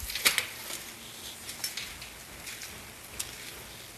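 Two or three light knocks in the first second, then low, steady background noise.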